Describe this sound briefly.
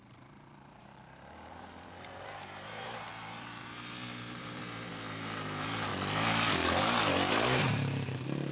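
Two off-road motorcycles passing close by one after the other, each engine note growing louder as it approaches and fading as it goes.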